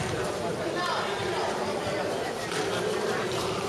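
Indistinct voices talking, with a few faint taps.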